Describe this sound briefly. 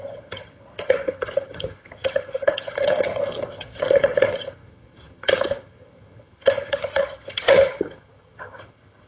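Plastic balls rolling and rattling around the circular tracks of a three-tier cat toy tower, with clicks and knocks of paws batting at the plastic, in irregular bursts with short pauses between.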